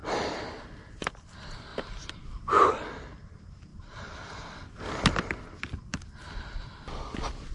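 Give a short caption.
A hiker breathing as he walks: a few loud breaths.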